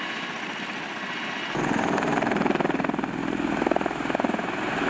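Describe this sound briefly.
MV-22 Osprey tiltrotor running at close range.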